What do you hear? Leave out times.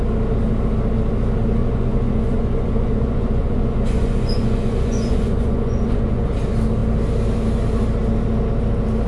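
Mercedes-Benz Citaro 2G Euro 6 city bus engine running steadily at idle.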